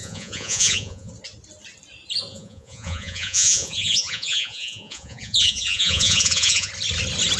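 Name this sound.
budgerigar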